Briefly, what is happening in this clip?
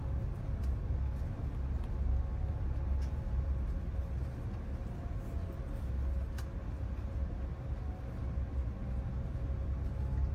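Steady low rumble of a bus's engine and tyres on the road, heard from inside the cabin, with a faint steady hum above it.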